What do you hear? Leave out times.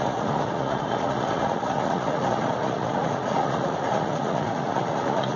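A steady, even mechanical noise, like a motor running, that does not change.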